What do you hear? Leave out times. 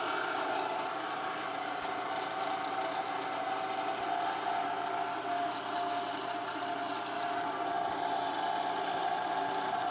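Powered shop press running with a steady motor hum as its ram pushes a cam-bearing installer down, pressing a cam bearing into an engine block bore.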